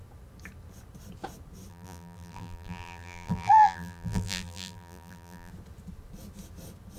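Graphite pencil sketching lightly on drawing paper, faint scratchy strokes. About three and a half seconds in, a short, high-pitched squeal from a baby cuts in.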